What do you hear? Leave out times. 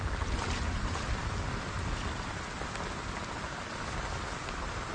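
Steady rain falling on grass and shallow marsh water, an even hiss.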